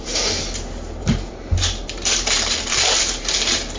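Crinkling and rustling of plastic wrappers as trading cards are handled, in several short bursts, with a couple of light knocks of hard plastic card cases.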